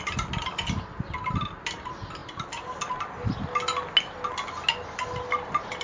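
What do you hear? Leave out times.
Bamboo wind chime swinging, its hollow tubes knocking together.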